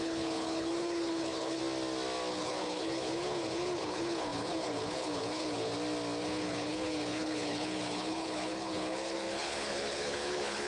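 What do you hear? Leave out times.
Pro stock 4x4 pulling truck's engine running at full throttle under heavy load.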